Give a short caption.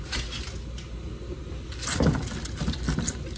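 Fresh green cabbage leaves being torn apart by hand and dropped into a pan holding a little water: crisp tearing and rustling, with a few short knocks.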